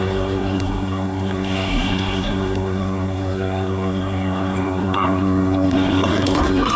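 An engine running steadily at one pitch, with faint short bird calls over it and a few clicks near the end.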